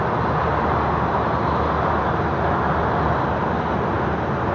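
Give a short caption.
Steady, distant jet aircraft engine rumble that slowly grows quieter.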